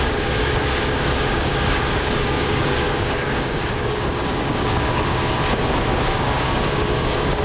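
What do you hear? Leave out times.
Twin Yamaha F250 four-stroke outboard motors running steadily at speed, a constant engine drone mixed with the rush of water off the hull and wake, and wind buffeting the microphone.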